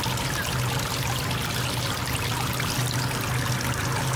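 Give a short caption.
Water from a small three-tier cement waterfall splashing and trickling steadily into a goldfish pool.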